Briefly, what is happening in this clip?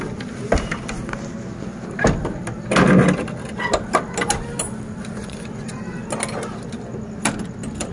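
A door being shut and padlocked: scattered metal clicks and knocks from the latch and lock.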